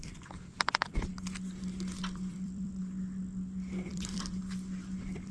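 Spinning reel: a quick run of clicks about half a second in, then the steady low whir of the reel being wound on a slow retrieve.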